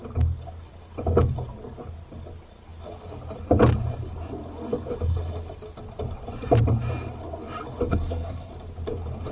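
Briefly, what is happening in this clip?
Sculling boat being rowed.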